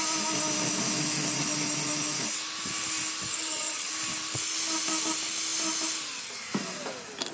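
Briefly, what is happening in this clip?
Electric angle grinder with a sanding disc running steadily while wood is sanded against it.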